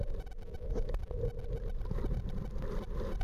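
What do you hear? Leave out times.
Underwater noise picked up by a submerged camera: a steady muffled rumble with a hum that swells and fades.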